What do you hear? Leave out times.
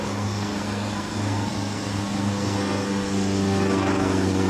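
A large engine droning as it passes.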